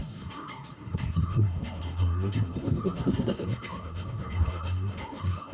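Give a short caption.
Coloured pencil rubbing and scratching on paper in repeated shading strokes.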